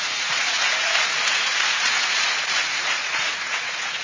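A large congregation applauding: a steady wash of many hands clapping that eases slightly near the end.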